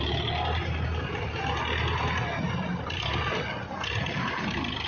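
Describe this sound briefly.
An old farm tractor's diesel engine running under load as its front loader bucket digs into clay soil, with a few scraping clatters of the bucket and loader.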